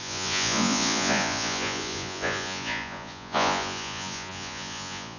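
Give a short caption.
Paint roller on an extension pole rolling paint onto a ceiling: a wet, sticky hiss that swells and fades with each stroke, with a few sharp knocks in between.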